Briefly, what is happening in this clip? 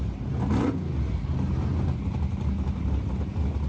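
Car engine running steadily.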